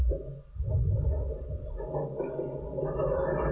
Concrete Structure, Council Bluff Dam, Missouri, USA - Concrete Structure
Concrete structure fitted with metal doors on the non-reservoir side of the dam. Contact mic attached to metal tube on door surrounding padlock.
Missouri, United States of America